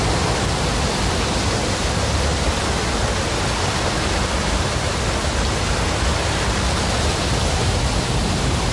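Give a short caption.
Water cascading down a fountain's wall into a foaming basin, a steady rush.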